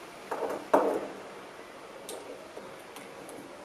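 Small screwdriver clicking and tapping against the metal ring of an M42-to-Tamron Adaptall-2 lens adapter while its screws are being removed: two short knocks about a second in, the second the louder, then a few faint ticks.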